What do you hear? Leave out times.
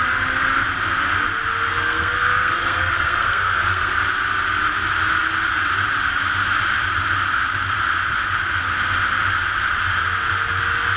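Sport motorcycle riding fast, heard from the bike itself: a steady rush of wind and road noise.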